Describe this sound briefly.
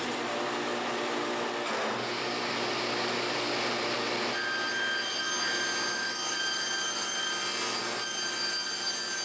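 Table saw running with a steady hum.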